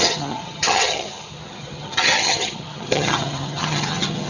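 Metal spatula scraping and stirring a dry semolina-and-sugar laddu mixture around a large metal pot, in about four separate strokes. It is kept moving on a low flame so the mixture does not catch on the bottom.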